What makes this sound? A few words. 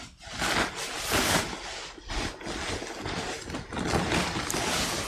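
straw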